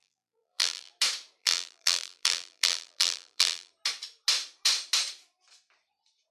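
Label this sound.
hammer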